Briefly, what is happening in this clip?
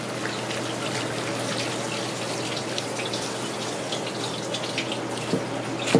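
Tap water running over a vegetable being rinsed by hand.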